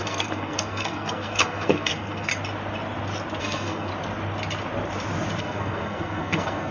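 Small metal clicks and taps, scattered throughout, as the parts of an electric iron's thermostat and soleplate are handled and fitted together, over a steady low hum.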